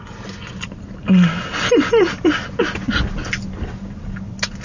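Chewing a mouthful of baked macaroni, with a few short hummed "mmm" sounds of enjoyment about a second in and wet mouth clicks throughout.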